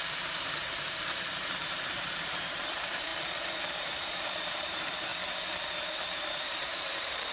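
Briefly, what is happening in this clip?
Small cordless electric mini chainsaw cutting through logs in two long runs: each starts suddenly at full speed and runs steadily.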